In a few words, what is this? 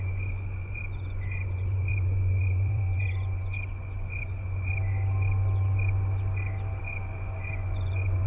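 cricket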